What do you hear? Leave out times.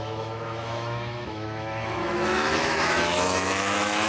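MotoGP racing motorcycles' four-cylinder engines passing at high revs, one after another. The engine note falls and rises as each bike goes by and shifts gear.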